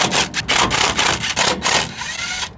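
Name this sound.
power tool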